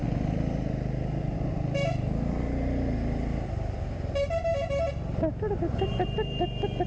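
Motorcycle running along a hill road, its engine and the wind making a steady low rumble. A vehicle horn sounds once briefly about one and a half seconds in, then as a quick series of short beeps a couple of seconds later while a vehicle is being overtaken.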